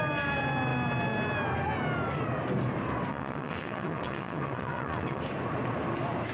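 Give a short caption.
Fire engine siren wailing and winding down.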